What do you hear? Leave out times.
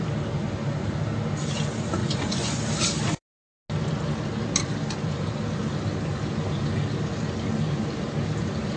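Spice masala frying in a steel kadai on a gas stove over a steady low hum.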